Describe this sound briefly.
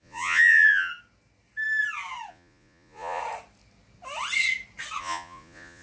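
A toddler laughing and giving high-pitched, gliding squeals in about six short bursts with pauses between them.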